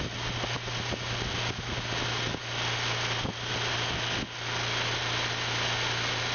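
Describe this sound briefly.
1988 Carrier "Round One" central air conditioner's outdoor condenser running: a steady low hum from the compressor under the rush of air from the top-mounted condenser fan.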